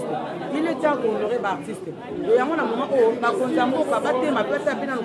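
Speech only: a woman talking into a microphone, with other voices chattering.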